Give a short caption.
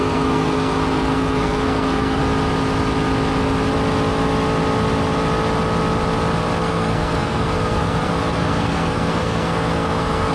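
Supercharged, fuel-injected 427 Chevy big-block V8 of a V-drive circle race boat running hard near full throttle, over a rush of wind and spray.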